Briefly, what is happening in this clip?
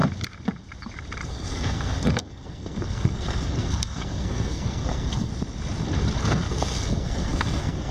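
Wind buffeting the microphone aboard a fishing boat at sea, a steady dense rush with boat and water noise underneath.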